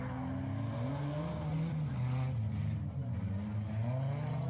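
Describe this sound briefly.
Engines of several minivans and pickup trucks racing, revving up and down so their pitch keeps rising and falling.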